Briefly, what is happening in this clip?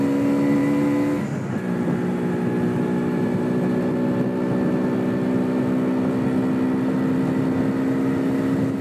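MZ ETZ 250's single-cylinder two-stroke engine pulling under load on the road.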